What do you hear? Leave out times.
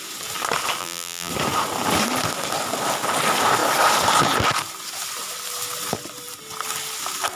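Tall cogongrass (alang-alang) blades rustling and scraping against the camera and its microphone as someone pushes through the thick stand.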